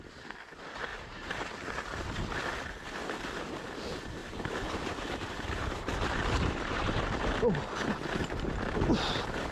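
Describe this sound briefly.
Skis sliding and scraping over snow with wind buffeting the microphone during a downhill run.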